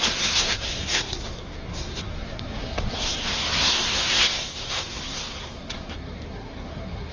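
A wooden riser scraping and knocking on a concrete floor as it is slid into place under a pool table leg, with a few short knocks and a longer scrape about halfway through, over a steady low hum.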